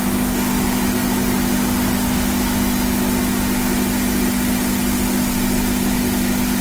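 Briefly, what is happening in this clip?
A steady low electrical-sounding hum, with faint soft brushing now and then as fingertips stroke and trace over the bare skin of a back.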